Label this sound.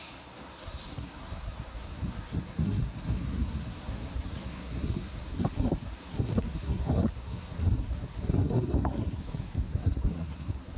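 wind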